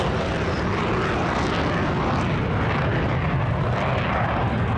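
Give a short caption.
McDonnell Douglas F-4 Phantom II fighter flying overhead, its twin J79 turbojets giving a loud, steady jet noise.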